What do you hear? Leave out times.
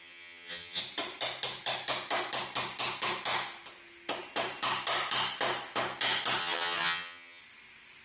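Small adjustable wrench tapping the edge of a large 3D print on a printer's build plate to knock it loose.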